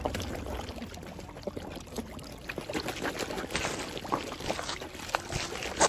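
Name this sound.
carp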